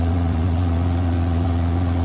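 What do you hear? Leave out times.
Single-engine light aircraft's piston engine and propeller, heard inside the cockpit.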